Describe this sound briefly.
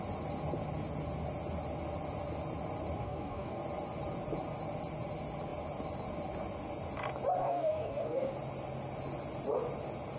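Steady high-pitched insect chorus of crickets.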